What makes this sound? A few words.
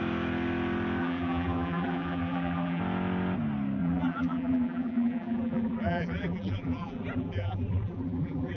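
race car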